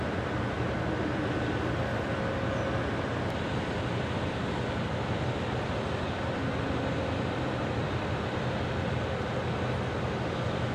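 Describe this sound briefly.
Steady low engine drone of a passing large container ship and its escort tug, under a constant rushing noise of wind and water that does not change.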